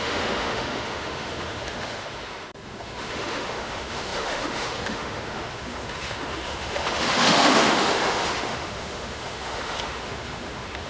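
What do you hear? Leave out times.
Outdoor riverbank ambience.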